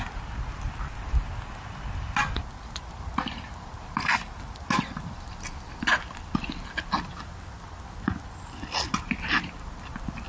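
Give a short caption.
Tennis rally on an outdoor hard court.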